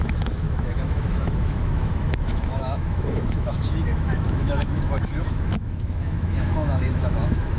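Steady low rumble of engine and road noise inside a moving passenger van's cabin, heard at highway speed.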